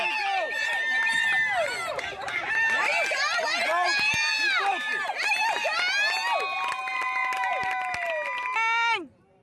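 Spectators yelling and screaming during a football run play: many high-pitched voices overlapping, some held in long drawn-out shouts. It peaks loudest just before the end and then cuts off suddenly.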